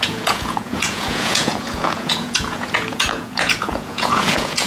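Eating sounds: metal chopsticks clicking against stainless steel bowls and dishes with biting and chewing, as many irregular sharp taps.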